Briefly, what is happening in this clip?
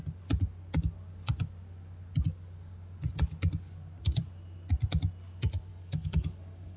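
Keys typed on a computer keyboard.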